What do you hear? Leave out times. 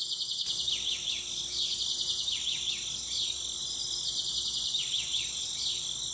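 Insects chirring steadily in a high, pulsing chorus.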